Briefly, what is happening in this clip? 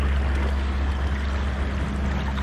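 Ocean surf surging and washing over rocks, with a constant low rumble underneath.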